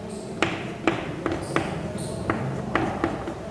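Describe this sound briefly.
Chalk writing on a chalkboard.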